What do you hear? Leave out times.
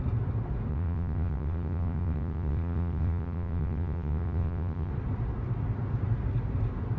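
Steady road and engine noise of a car cruising at highway speed, heard from inside the cabin: a constant low rumble with no changes.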